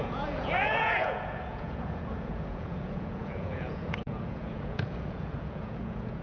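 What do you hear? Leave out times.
Six-a-side football on a hard court: players' voices calling out now and then, with the sharp knocks of the ball being kicked and bouncing on the hard surface, over a steady low hum.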